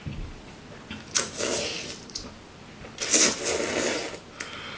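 Close-up slurping of kimchi ramen noodles, twice, each slurp lasting about a second, the second one louder.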